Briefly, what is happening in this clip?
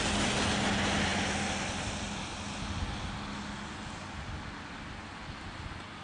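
A passing vehicle.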